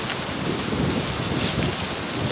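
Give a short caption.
Crunching and rustling through dry fallen leaves and brush as people walk, with irregular crackles and wind buffeting the camcorder microphone.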